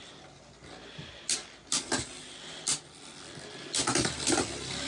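Two Beyblade Burst spinning tops, one of them Slash Valkyrie, clashing in a plastic stadium: single sharp clacks about one and a half seconds in, twice around two seconds and again near three seconds, then a quick run of hits around four seconds.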